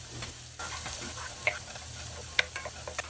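Chopped garlic and sliced ginger sizzling in hot olive oil in a pan, with a wooden spoon giving scattered clicks and scrapes against the pan as it is stirred.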